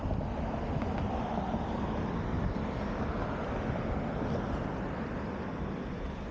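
Steady rushing noise of riding a bicycle: wind on the camera's microphone and rolling noise, swelling through the middle and easing near the end.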